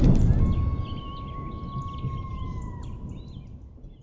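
Outro sting of a wildlife channel's logo: a low rumble dies away under short bird-like chirps, with a held whistle-like tone that dips slightly and stops about three seconds in.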